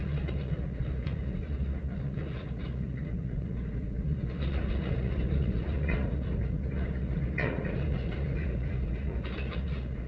Mogan, Gran Canaria, fence at surveying site
contact microphone recording